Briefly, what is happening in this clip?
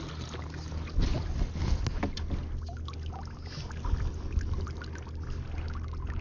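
Boat motor idling steadily, with scattered knocks and clatter of handling on the boat and water sloshing and trickling at the hull.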